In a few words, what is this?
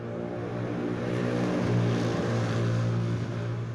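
vehicle engine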